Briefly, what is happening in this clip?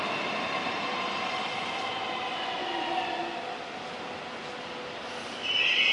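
Inside a St Petersburg metro 81-722 'Yubileyny' train pulling out of a station: steady running noise with the thin whine of the traction drive.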